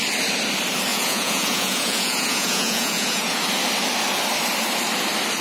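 Steady hiss of traffic on a wet multilane road: tyres on wet asphalt, with no single vehicle standing out.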